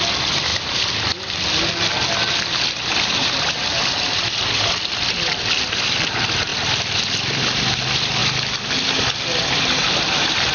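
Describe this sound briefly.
Water of a handmade model waterfall pouring steadily and splashing into the foamy pool below.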